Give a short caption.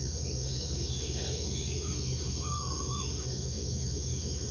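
Steady chorus of insects from the riverside vegetation.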